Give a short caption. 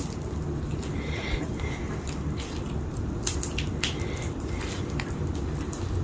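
Glitter-and-styrofoam-ball-packed slime being mixed by hand: soft squishing with scattered small clicks and pops, over a low steady hum.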